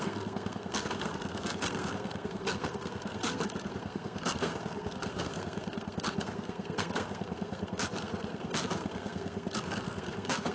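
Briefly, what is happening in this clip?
Small engine of a railroad motorcar running steadily as it travels along the track, with frequent sharp clicks of the wheels passing over rail joints.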